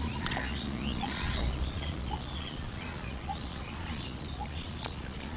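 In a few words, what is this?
birds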